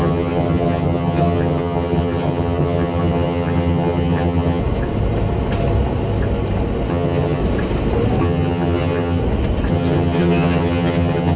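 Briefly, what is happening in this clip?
Scania OmniLink city bus driving, heard from the driver's seat.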